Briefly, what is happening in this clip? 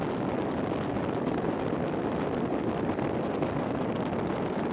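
Steady wind noise on the microphone at the window of a moving train, over the train's running noise.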